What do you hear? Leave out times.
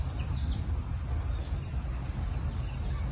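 Outdoor ambience.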